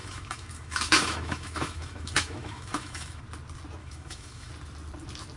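Irregular small clicks and crackles of cardboard and plastic doll packaging being handled, with a couple of louder crackles about a second and two and a half seconds in.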